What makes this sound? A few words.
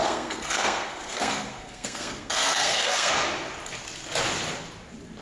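shovel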